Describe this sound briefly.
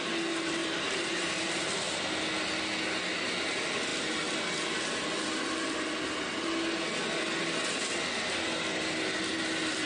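Bagless upright vacuum cleaner running steadily while it is pushed over carpet. The motor drone carries a low hum that wavers slightly in pitch with the strokes.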